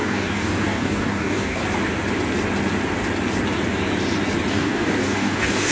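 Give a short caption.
Artesian Spas Dove Canyon hot tub's seven jet pumps running, a steady low hum under the rush of water through the jets.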